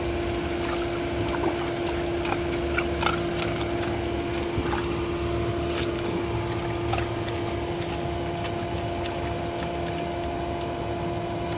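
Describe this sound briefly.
Shallow pool water splashing and sloshing as two dogs wade and paw about on a submerged ledge, with irregular small splashes. A steady hum runs underneath.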